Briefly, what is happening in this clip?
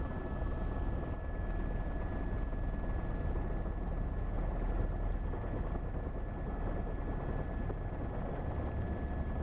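Helicopter engine and rotor noise heard from inside the cabin: a steady deep drone under a steady high whine.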